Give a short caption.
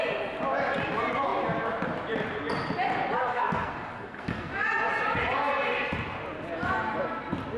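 Indistinct overlapping voices of players and spectators in a reverberant gym, with basketballs bouncing on the hardwood floor.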